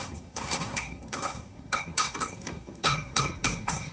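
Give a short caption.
Wood fire crackling with many fine pops over a low steady rumble.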